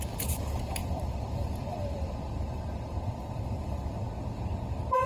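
2009 Chevrolet Silverado's horn chirping twice in quick succession near the end. It is the signal that the tire pressure monitor system has entered relearn mode after the lock and unlock buttons were held down.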